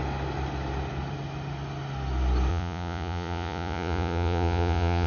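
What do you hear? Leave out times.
Komatsu D31 bulldozer's diesel engine running under work.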